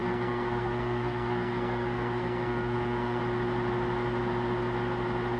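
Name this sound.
motor hum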